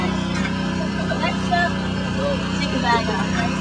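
Indistinct voices of several people talking in the background over a steady low hum.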